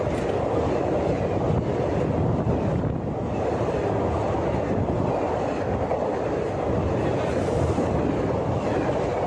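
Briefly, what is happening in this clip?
A WDP-4 diesel locomotive sounds its horn and runs past at speed with a loud low engine note.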